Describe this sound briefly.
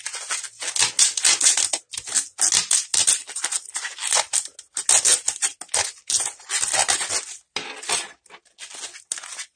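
Foil casing and layers of an old lithium-ion pouch battery being torn, peeled and crinkled by gloved hands, in many short scratchy bursts.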